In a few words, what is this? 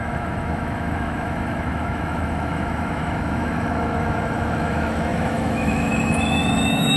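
steam whistle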